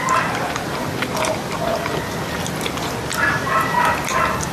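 Chewing and crunching on crispy deep-fried duck, with scattered faint crackles and clicks.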